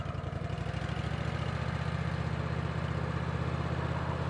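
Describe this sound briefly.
Wood-Mizer LX150 portable sawmill's engine running steadily.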